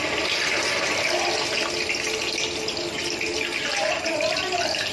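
Water poured steadily from a steel bowl into a wide kadhai of chicken curry, splashing into the thick gravy.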